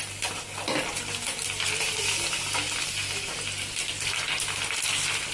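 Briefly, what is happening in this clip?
Puris deep-frying in hot oil in a metal pan.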